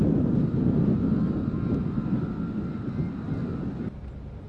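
Loud low rumble of wind buffeting the microphone over ship machinery noise, with a faint steady high whine. The rumble drops off abruptly about four seconds in.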